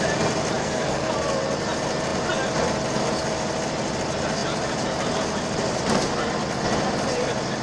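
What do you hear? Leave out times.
Inside a Volvo B10BLE single-deck bus running at speed: steady engine and road noise with a held whine that drifts slowly up and down in pitch.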